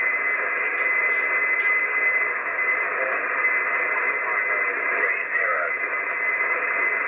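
Static hissing from an ICOM IC-751 HF transceiver's speaker on a 6.5 MHz marine channel, the noise cut to a narrow voice-band passband as on single sideband, with a steady thin whistle running through it.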